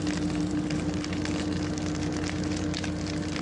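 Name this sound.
wheel loader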